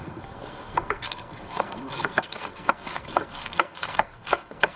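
Cabbage being shredded with a hand-held metal shredder on a wooden board: a crisp, crunchy stroke about twice a second.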